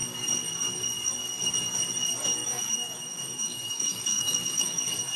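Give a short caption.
A steady, high-pitched whine holding two fixed pitches, over a low, even background hum.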